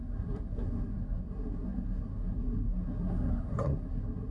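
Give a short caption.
Heavy wood-framed sofa being shoved and set down on a carpeted floor.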